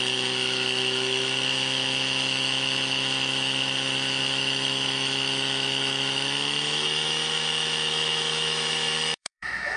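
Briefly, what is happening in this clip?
Portable fire pump engine running hard at high revs.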